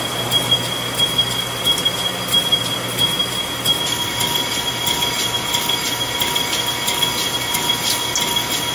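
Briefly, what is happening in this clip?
CNC horizontal boring machine cutting the steel bearing bore of a jaw crusher frame: a steady high-pitched squeal from the boring bar's tool over a low machine hum.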